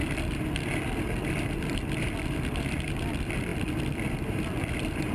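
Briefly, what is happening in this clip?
Steady wind rumble on the microphone of a handlebar-mounted camera on a road bike riding at speed, mixed with road noise.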